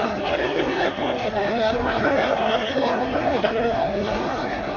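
A dense crowd of many voices shouting and talking over each other at once, steady and loud throughout.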